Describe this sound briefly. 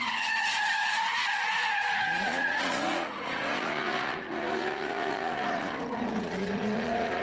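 Drift car engines revving hard, pitch rising and falling as the throttle is worked through the slides, with tyre squeal and skidding as the rear wheels spin and slide sideways.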